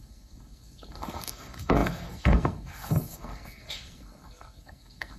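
Handling noise of a hardcover picture book being moved: faint rustling, two dull thumps about one and a half seconds in, then a few fainter knocks.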